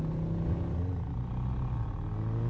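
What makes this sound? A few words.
race engine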